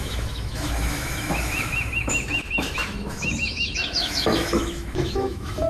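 Small birds chirping in the background, with a quick run of repeated chirps at about six a second, then a light clink about two-thirds of the way through as a cup on its saucer is set down on a table.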